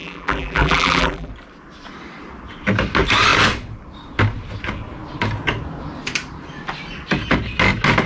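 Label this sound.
power screwdriver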